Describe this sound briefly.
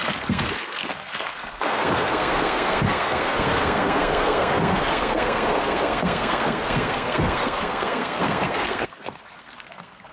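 Canoe on a river.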